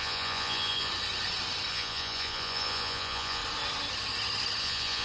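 Royal Enfield Interceptor 650's parallel-twin engine running at a low, steady pace in slow traffic, mixed with the steady road noise of the truck and vehicles around it.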